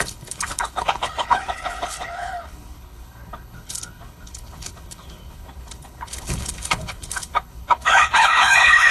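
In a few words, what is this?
rooster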